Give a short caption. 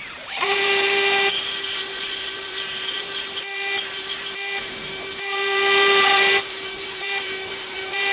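Electric grinders working lawn mower blade steel: a steady motor hum with stretches of louder abrasive grinding noise coming and going, cut into short pieces.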